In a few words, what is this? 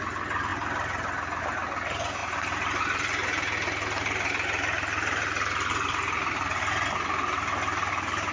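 tractor engine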